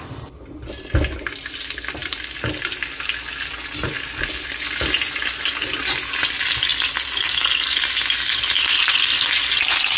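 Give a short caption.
Rice-cake and sausage skewers frying in hot oil in a square nonstick pan.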